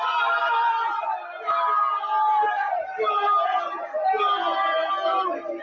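Several men screaming and yelling in celebration of a football goal, in long held cries that break for breath and start again every second or two.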